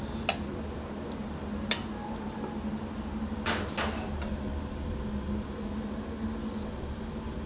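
Steady low machine hum of a restaurant kitchen, with five sharp clinks of utensils or dishware, two of them close together about three seconds in.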